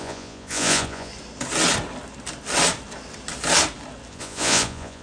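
Kitchen knife chopping through onion onto a wooden cutting board, a short crunching stroke about once a second, the first with a sharp knock of the blade on the board.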